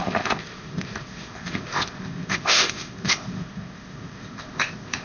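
Scattered light clicks, knocks and scuffs of a pressure washer's spray lance and hose being handled and of footsteps on stone paving, over a faint steady low hum. A louder hissy scrape comes about two seconds in.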